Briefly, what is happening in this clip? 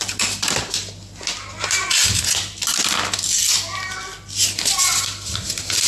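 Hands squeezing and kneading soft margarine on a stainless steel tray.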